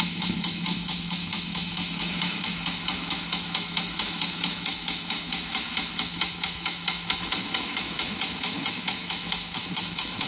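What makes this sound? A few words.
ticking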